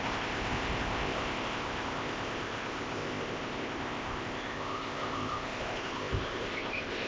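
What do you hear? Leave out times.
Steady beach ambience: an even wash of surf, with people talking in the background.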